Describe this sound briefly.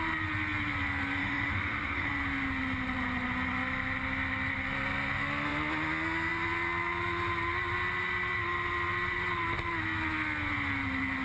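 BMW S1000RR superbike's inline-four engine heard from onboard at high revs, its pitch rising and falling smoothly with the throttle through the corners, over a steady rush of wind.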